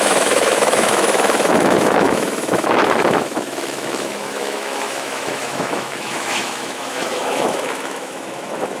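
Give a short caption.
Helicopter flying low overhead.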